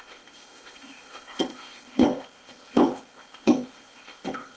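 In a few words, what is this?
fork and bowl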